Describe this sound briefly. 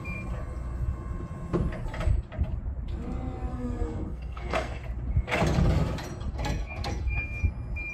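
Forklift running while unloading pallets.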